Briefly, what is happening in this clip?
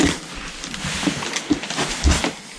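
Cardboard shipping box and plastic packaging being handled: irregular crinkling and rustling with scattered taps and scrapes.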